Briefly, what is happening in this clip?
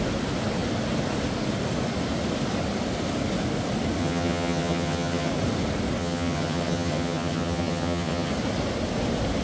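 Steady rush of river water, an even noise that holds at one level without a break.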